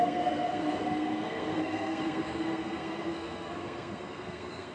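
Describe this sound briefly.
London Overground Class 378 electric train pulling out of the station: traction motors whining and climbing in pitch as it accelerates, over wheel-and-rail running noise and a steady high-pitched tone.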